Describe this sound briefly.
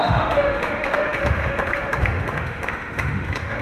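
A basketball game on a hardwood court: the ball bouncing and players' voices, echoing in a large gym.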